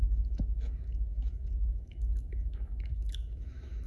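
A person chewing a mouthful of vegetarian chili with still-crunchy celery in it, making soft, irregular clicks and crunches, over a steady low hum.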